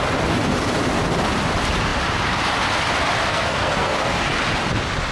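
Surf breaking on a rocky shore, mixed with wind buffeting the microphone; the wash swells about half a second in.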